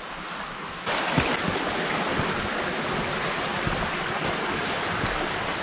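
Steady rushing wind, starting abruptly about a second in, with a few dull low thumps under it.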